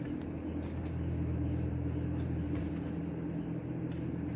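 Steady low hum of a running motor, with a few faint clicks.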